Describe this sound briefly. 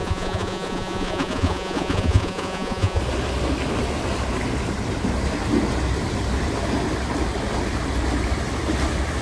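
Shallow stream flowing with a steady bubbling of water, with a steady low rumble underneath.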